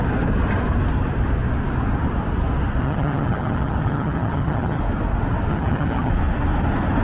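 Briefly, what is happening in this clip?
Steady city street traffic noise: cars running along the road.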